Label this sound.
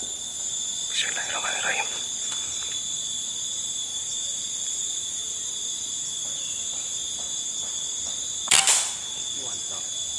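air rifle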